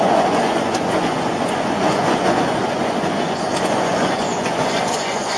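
Steady road and engine noise inside a moving vehicle's cab at highway speed, with a few faint ticks and rattles.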